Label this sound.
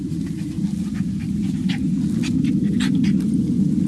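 dog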